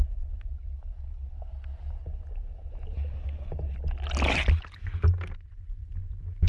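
Sound from a camera held underwater: a steady, muffled low rumble of water with scattered short clicks, and a louder bubbly rush about four and a half seconds in.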